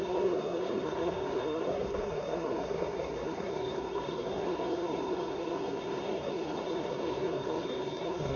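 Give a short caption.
Intex airbed's built-in electric air pump running steadily, a constant motor tone over rushing air as it blows up the still-soft mattress.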